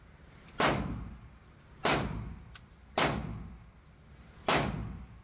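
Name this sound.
gunshot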